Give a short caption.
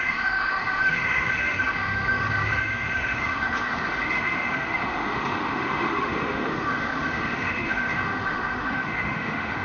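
Dutch ambulance two-tone siren, alternating steadily between a high and a low note, sounding loud and clear as the ambulance drives past.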